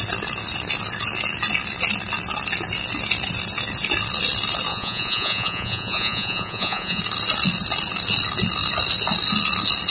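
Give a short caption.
Electric arc welding.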